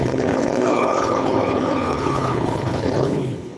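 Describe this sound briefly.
Dodge Charger doing donuts: the engine revs loudly, rising and falling at high rpm, over squealing tyres.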